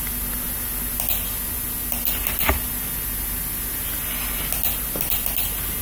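Scattered clicks of a computer keyboard and mouse, coming in small clusters of two to four.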